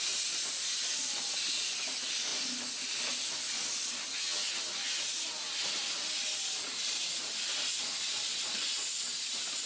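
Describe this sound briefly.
Steam locomotive 414.096 hauling its train out of the station.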